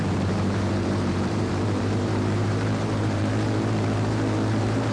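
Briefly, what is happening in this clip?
Avro Shackleton's Rolls-Royce Griffon V12 piston engines running on the ground, turning contra-rotating propellers, with a steady deep drone.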